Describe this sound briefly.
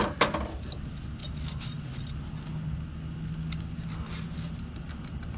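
Metal clinking and rattling as a steel bracket and parking brake cable hardware are handled.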